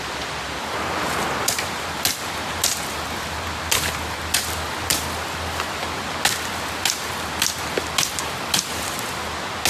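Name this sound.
branch snapping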